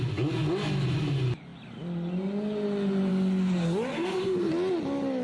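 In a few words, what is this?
motorcycle engine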